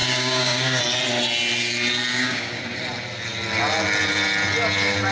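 Racing motorcycle engines running at high revs out on the circuit, a steady note that fades about halfway through and picks up again, under a distant public-address commentator's voice.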